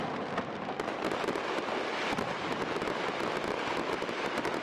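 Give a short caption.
Aerial fireworks display: shells bursting and crackling in a dense, continuous barrage.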